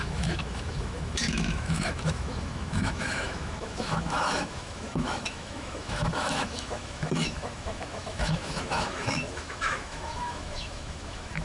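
Cleaver cutting raw pig stomach on a wooden chopping board: irregular knocks, roughly one a second, as the blade strikes the board, the loudest about a second in.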